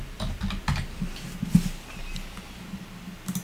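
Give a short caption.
Typing on a computer keyboard.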